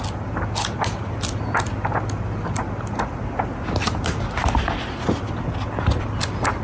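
Pages of a paperback book being turned by hand: a run of soft paper flicks and rustles, with a louder cluster about four and a half seconds in.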